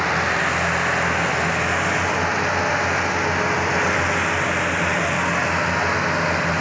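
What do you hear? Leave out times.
Farm tractors' diesel engines running hard and steady under heavy load, hauling a sugarcane trolley of about 24,760 kg; the black exhaust smoke marks the strain.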